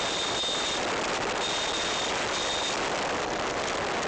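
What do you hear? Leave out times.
Loud, steady wind rush and road noise from a moving vehicle, with a thin high whistle that comes and goes.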